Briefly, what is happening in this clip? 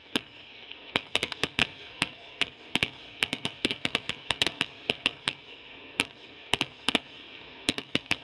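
Aerial fireworks display.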